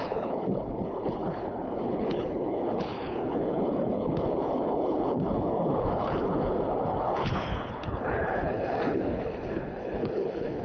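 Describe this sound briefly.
Rushing whitewater churning around a slalom kayak, with splashes from the paddle blades as it strokes through the rapids.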